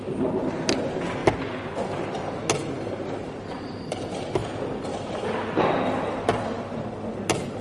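Wooden chess pieces being set down on a wooden board and the chess clock being pressed in a fast blitz game: a series of sharp clicks and taps, about seven in all, spaced irregularly over a steady room hum.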